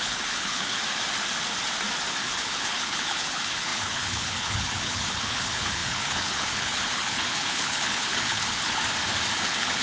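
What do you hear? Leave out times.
Steady rain falling on a window during a thunderstorm.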